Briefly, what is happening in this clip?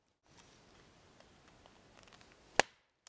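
Wetterlings large hunting axe splitting dead wood: three sharp strikes of the axe into the wood.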